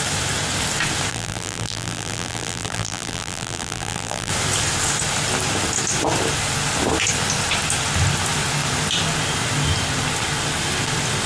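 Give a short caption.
Onion pakodas deep-frying in hot oil: a steady sizzle with many scattered sharp pops and crackles.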